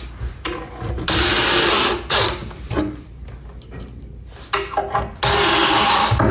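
Cordless drill driving screws all the way into the panels of a flat-pack shelf unit, in two runs of about a second each, the second ending in a sharp knock, the loudest moment.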